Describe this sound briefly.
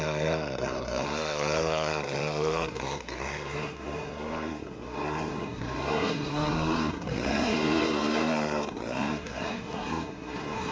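Engine and propeller of a large-scale 3D aerobatic RC plane, throttled up and down hard so the pitch keeps swooping up and falling away.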